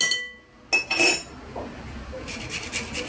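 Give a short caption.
Garlic cloves grated over a bowl.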